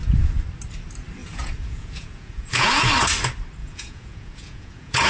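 Starter motor cranking a Volvo 'turbo brick' four-cylinder engine that spins without firing, because its spark plugs are out and the ignition is disconnected for a compression test. A short burst of cranking comes about two and a half seconds in, then steady cranking starts about four and a half seconds in, its pitch rising and falling with each compression stroke.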